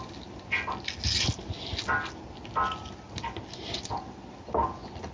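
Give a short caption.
Lemon halves squeezed by hand over a glass bowl: soft, intermittent squishing of the fruit and juice dripping.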